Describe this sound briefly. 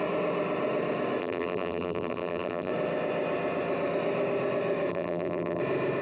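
Radio-controlled MAN tipper truck model driving slowly, giving a steady engine-like drone whose pitch wavers a little, over a hiss.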